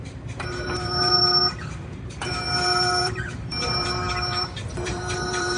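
Resistance spot welder firing four welds through its squeeze-type gun, each weld a steady electrical buzz lasting about a second, with short pauses between them.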